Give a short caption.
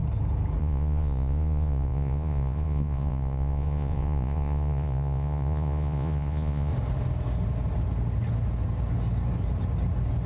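Steady low rumble of road and engine noise inside a moving car's cabin, holding level without any sharp events.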